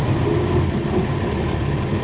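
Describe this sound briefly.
Cabin sound of a 2012 NABI 40-SFW transit bus, its Cummins ISL9 inline-six diesel running with a steady low hum.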